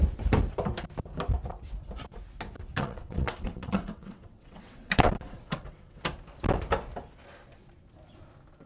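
A run of irregular thumps and bangs, the two loudest about five and six and a half seconds in, dying away about seven seconds in.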